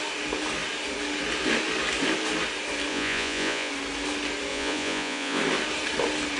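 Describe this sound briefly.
Electric hand mixer running steadily with a motor hum, its beaters whirring through cake batter as eggs are beaten in, with a few light knocks of the beaters against the plastic bowl.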